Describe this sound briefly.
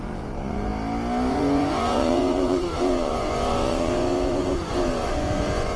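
Bajaj Pulsar RS200's single-cylinder engine pulling away and accelerating.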